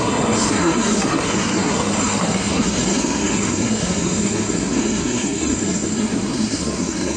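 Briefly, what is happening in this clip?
An ICE high-speed electric train passing with a steady whine.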